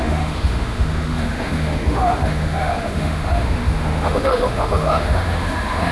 Bali Dist., New Taipei City, Taiwan - Under the bridge
Under the bridge, singing
Sony PCM D50